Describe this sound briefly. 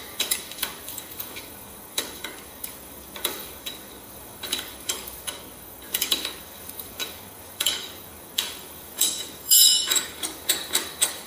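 Scattered metallic clicks and taps of a hand wrench working the lock nut and adjuster nut on an ATV's parking brake, irregularly spaced, with a few sharper clinks spread through.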